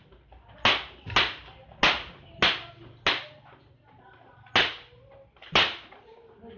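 Hinged jaw of a barongan lion-dance mask snapping shut: about nine sharp clacks at an uneven pace, some half a second apart, with longer gaps between others.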